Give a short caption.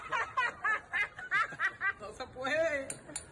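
A woman laughing and exclaiming in quick, rapid bursts, with other voices around her.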